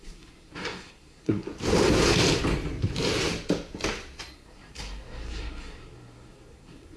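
An old wooden basement door scraping and rattling as it is pulled open, loudest for about two seconds starting near one and a half seconds in, with a few knocks around it.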